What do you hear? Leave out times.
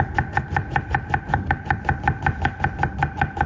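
Large kitchen knife chopping onion on a thick wooden cutting board.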